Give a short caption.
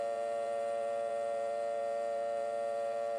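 Two Federal Signal Model 2 electromechanical warning sirens sounding together.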